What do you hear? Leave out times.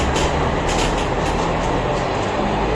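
Steady rumbling background noise.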